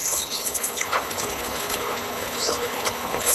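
Small, scattered crackles and clicks of crispy pork belly being picked apart by hand on aluminium foil and chewed, with one louder crunchy rustle near the end.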